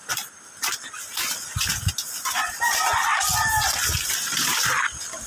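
A rooster crowing: one long crow of about two and a half seconds, starting a little before the middle, preceded by a few sharp clicks.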